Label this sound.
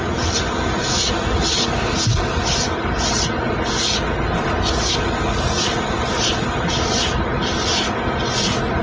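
grooming tool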